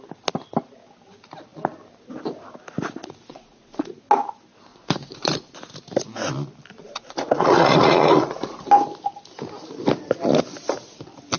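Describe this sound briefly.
A plastic toy garbage truck and a cardboard box being handled and knocked about on a wooden floor: scattered clicks and knocks.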